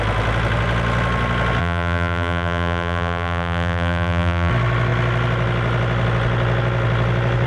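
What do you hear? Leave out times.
Kubota L4190DT compact tractor's diesel engine running as the tractor is driven.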